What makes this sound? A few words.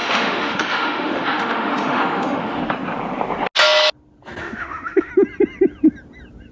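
rifle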